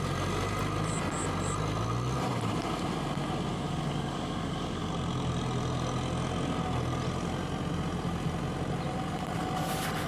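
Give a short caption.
Kubota M6040 SU tractor's diesel engine running under load as it cultivates a flooded rice paddy, its pitch shifting up and down as the load changes. A few clusters of brief high ticks come and go.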